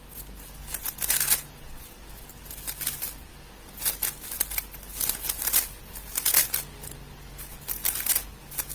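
3x3 speedcube being turned fast: rapid plastic clicking and clacking of the layers in quick flurries with short pauses between them.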